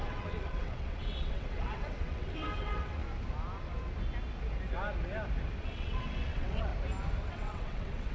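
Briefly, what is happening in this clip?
City street ambience: a steady low traffic rumble with car horns honking now and then, and voices of passers-by chattering.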